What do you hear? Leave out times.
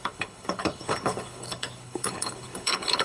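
A bolt and metal crash bar bracket handled against a motorcycle frame: scattered metallic clicks and taps.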